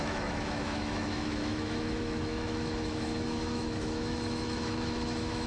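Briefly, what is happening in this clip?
60 hp outboard motor running a bass boat at speed, holding a steady pitch, over a loud rush of wind and water.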